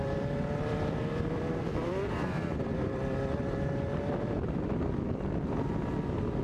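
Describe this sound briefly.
Air-cooled Volkswagen flat-four engine of a dirt-track race buggy running hard at high revs under load, with wind buffeting the microphone.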